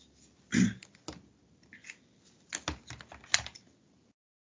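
Irregular clicks and taps of a computer keyboard and mouse, with one louder thump about a second in.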